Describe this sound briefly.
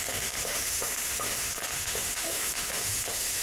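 Butter sizzling in a hot pan as a metal spoon bastes a monkfish fillet with it.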